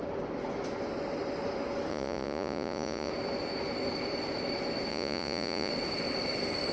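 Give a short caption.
Electric locomotive hauling a freight train rolling slowly in: a steady rumble and hum that grows gradually louder as it approaches.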